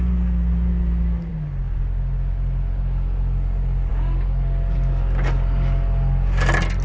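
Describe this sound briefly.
Wheel loader's diesel engine running close by.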